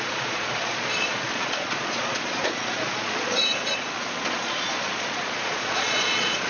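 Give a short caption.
Steady noisy hiss of a busy street kitchen, with a few sharp slaps of dough balls being patted between the hands.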